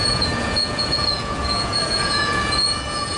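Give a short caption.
Freight cars rolling past on the rails, a dense steady roar of wheels on track with high-pitched wheel squeal over it.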